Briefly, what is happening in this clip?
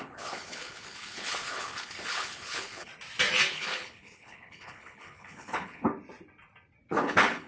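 A hand rubs ghee over a flat metal tray with a continuous swishing scrape.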